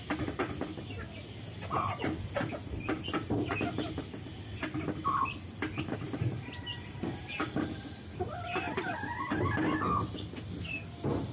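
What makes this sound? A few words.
chicken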